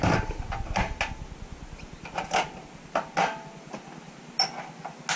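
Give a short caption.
Portable butane camp stove being loaded: its cartridge compartment cover opened, a gas canister set in and seated, and the cover shut.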